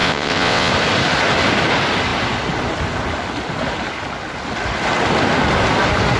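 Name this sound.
waves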